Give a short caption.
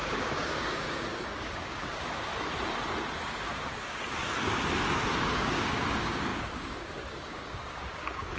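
Small ocean waves breaking and washing up on a sandy beach.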